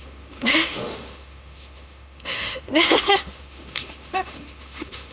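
A horse sniffing and blowing with its nose right at the microphone, then a girl's short burst of laughter, three quick pulses, about two and a half seconds in.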